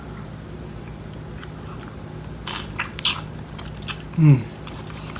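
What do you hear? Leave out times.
Snow crab leg shells cracked and snapped apart by hand, with close-up chewing and mouth sounds: scattered sharp cracks and clicks.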